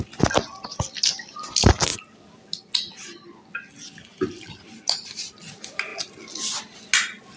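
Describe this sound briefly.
A hand mixing rice on a plate, with irregular clicks and knocks of fingers against the plate.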